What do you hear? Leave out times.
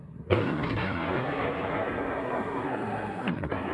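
Artillery gun firing.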